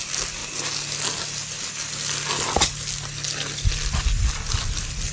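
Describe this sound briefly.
Water from a garden hose spraying steadily onto a horse's legs and splashing on brick paving, a continuous hiss.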